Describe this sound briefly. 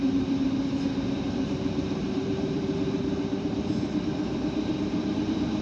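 ALn668 diesel railcar's underfloor engine working hard as the railcar picks up speed, its note rising slowly and steadily.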